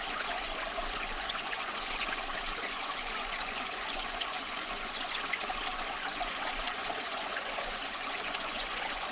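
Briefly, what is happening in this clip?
Steady, even rushing noise like a flowing stream, unchanging throughout, with a faint low hum beneath it.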